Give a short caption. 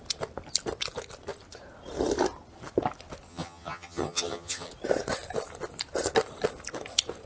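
Close-miked slurping of spicy noodle-soup broth sipped from the rim of a bowl: a few longer slurps among many small, wet mouth clicks.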